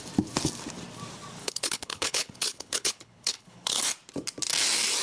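Packaging being handled while a box is packed: a run of sharp clicks and rustles, then two tearing rips near the end, the second longer and the loudest.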